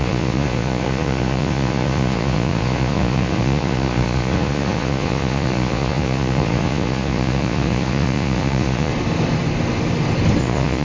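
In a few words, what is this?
truck engine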